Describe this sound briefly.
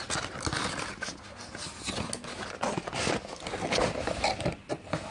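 A cardboard cologne box being opened by hand: the box flaps and the cardboard insert holding the bottle scrape, rustle and click as they are pulled about, with a couple of sharp knocks.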